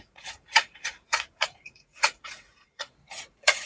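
Light, irregular clicks and taps from handling a telescopic fishing rod, its metal butt cap and sections knocking and sliding, with a brief scrape near the end.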